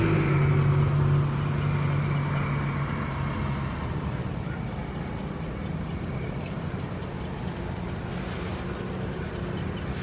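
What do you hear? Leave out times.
A motor vehicle passing close by.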